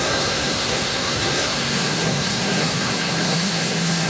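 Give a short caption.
Large flatbed CO2 laser cutting machine running while cutting acrylic.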